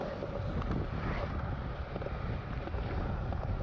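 Skateboard wheels rolling over smooth skatepark concrete: a steady low rumble, mixed with wind buffeting the microphone as the camera moves along.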